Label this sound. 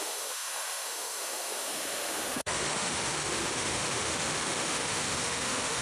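waterfall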